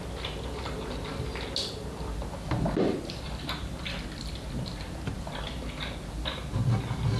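Soft chewing and mouth sounds of a person eating instant noodle soup, with small clicks throughout and one louder sharp noise about two and a half seconds in.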